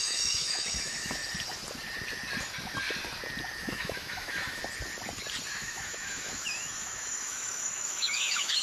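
Nature ambience of insects and birds: a steady high insect hum with many scattered small ticks, and a few bird chirps near the end.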